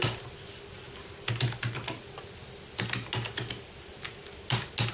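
Typing on a computer keyboard: key clicks in short bursts of a few strokes each, with pauses between.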